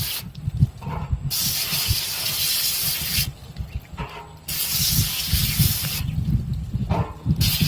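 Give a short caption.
Garden hose spray nozzle hissing as water is sprayed over raw nurse shark meat held in a hand and splashing onto a table.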